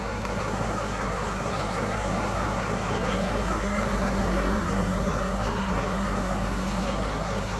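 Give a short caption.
Diesel engine of heavy farm machinery running steadily.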